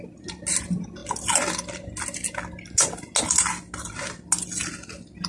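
Crunching and chewing of crisp, spicy chili-flavoured snack chips, close to the microphone: irregular crisp crunches, the two loudest about halfway through.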